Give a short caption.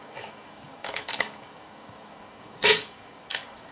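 Plastic K'nex rods and connectors snapping together and clicking on a wooden tabletop as they are handled: scattered sharp clicks.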